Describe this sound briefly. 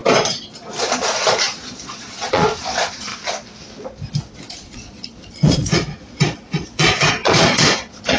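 Sheet-metal back panel of an electric stove clanking and rattling against the stove's frame as it is fitted and screwed on, with clicks and scraping from a hand screwdriver.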